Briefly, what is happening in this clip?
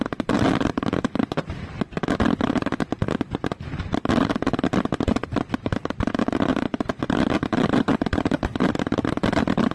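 Daytime aerial fireworks display.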